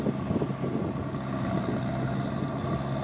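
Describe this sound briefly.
JCB 3DX backhoe loader's diesel engine running steadily while the backhoe digs.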